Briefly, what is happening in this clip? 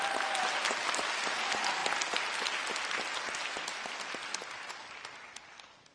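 Large audience applauding.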